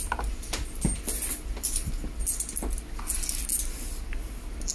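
Scattered light clicks and rustles of hands working a laptop's touchpad and handling it, over a low steady hum.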